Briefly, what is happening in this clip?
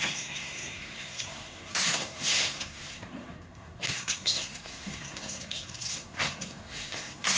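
Self-adhesive PVC film being handled on wood: about seven sharp crackles and scrapes come at irregular moments as the film is pulled, pressed down and trimmed with a utility knife.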